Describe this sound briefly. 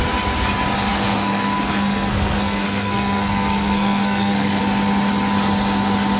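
30 kg Wave Roaster coffee roaster running steadily while it roasts a test batch: an even whir of its motors and fans with a steady hum.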